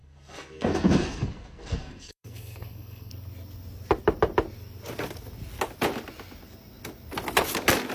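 A door rattled and banged by its round knob, with a string of sharp knocks, several close together. Before that, about a second in, comes a loud thump and commotion.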